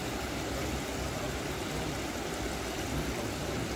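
Steady rush of water flowing through a concrete spillway's baffle blocks.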